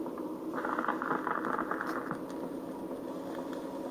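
Toy record player starting a vinyl record: about a second in comes a stretch of crackle and scratching as the needle runs in the lead-in groove, then steady hum and surface noise from the small speaker.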